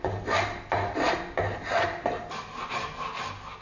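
A steel hand tool scraped in quick repeated strokes along a beech wood axe handle, shaping it, about two to three strokes a second, fading out near the end.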